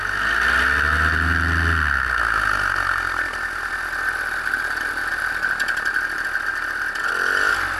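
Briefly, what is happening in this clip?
Solo 210 single-cylinder two-stroke paramotor engine being run up by hand throttle. It is held at high revs, dropped back toward idle and opened up again several times.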